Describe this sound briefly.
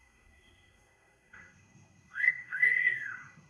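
A girl whistling two short phrases through pursed lips.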